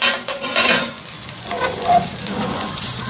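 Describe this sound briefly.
A dosa sizzling on a hot griddle.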